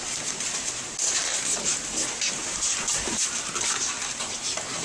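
Wooden breaking boards knocking and clattering as they are handed over and held: one sharp knock about a second in, then scattered light taps and clicks.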